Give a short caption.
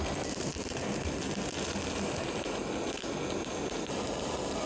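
Kitchen blowtorch flame running with a steady hiss as it sears raw wagyu beef on temari sushi.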